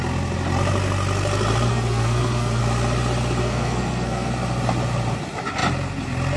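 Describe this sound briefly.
JCB 3DX backhoe loader's four-cylinder diesel engine running steadily under load while the machine drives and levels soil with its front bucket. The engine note dips briefly a few times as the load and throttle change.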